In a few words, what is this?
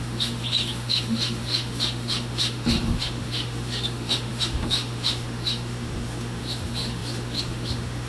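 duckling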